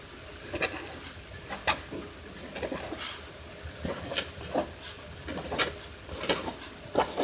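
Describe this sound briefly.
Pen writing on paper: a run of faint, short scratching strokes at an uneven pace as words are written by hand.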